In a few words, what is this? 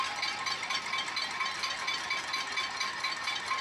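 pots and pans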